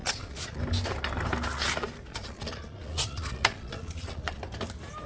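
Parts of a wet-dry vacuum cleaner being handled and fitted together by hand: irregular clicks and knocks over a low rumble.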